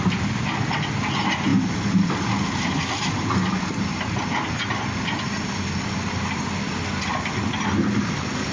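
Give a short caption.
Hitachi ZAXIS 210F excavator's diesel engine running under hydraulic load as its bucket pulls large rocks from a steel dump-truck bed, with scraping and knocks of stone on metal.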